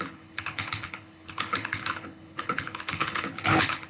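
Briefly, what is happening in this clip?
Typing on a computer keyboard at about 59 words per minute: quick runs of key clicks broken by short pauses.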